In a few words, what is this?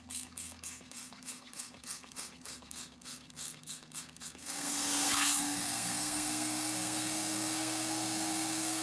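spray bottle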